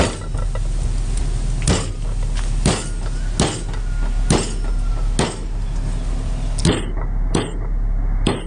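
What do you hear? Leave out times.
Knife chopping on a round wooden chopping board.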